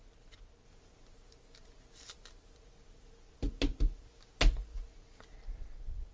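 Hands picking up and handling trading cards on a table: a few faint clicks, then two loud dull thumps about three and a half and four and a half seconds in as the hands reach in, followed by a short rustle of cards being slid against each other.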